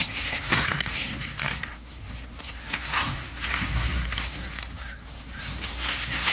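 Crumbly, powdery material being crushed, giving a run of irregular crisp crunches and crackles.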